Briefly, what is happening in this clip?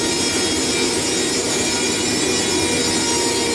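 Factory machinery running: a steady rasping, grinding-like noise with several fixed whining tones.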